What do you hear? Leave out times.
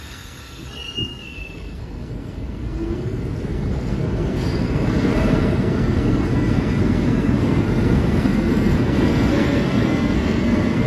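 R46 subway train pulling out of the station.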